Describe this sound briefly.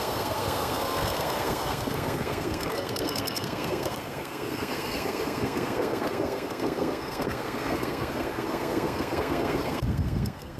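Road traffic noise heard while riding along a busy road.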